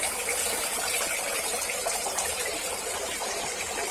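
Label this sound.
pouring water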